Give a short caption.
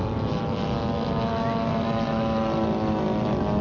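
Engines of radio-controlled model warplanes running as they fly over. Several engine tones overlap, each sliding slowly in pitch as the planes pass.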